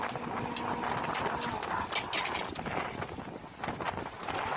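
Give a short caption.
A fishing boat's motor runs as a longline is hauled in.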